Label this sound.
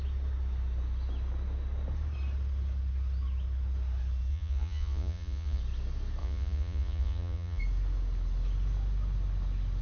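dump truck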